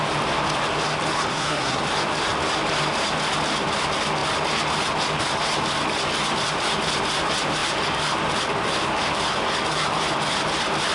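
Foam sponge brush spreading Mod Podge sealant over the faceted diamond drills of a diamond painting: rapid back-and-forth rubbing strokes, several a second, that stop near the end, over a steady background hum.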